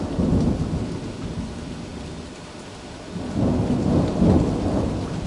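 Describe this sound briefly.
Thunder rolling over steady rain.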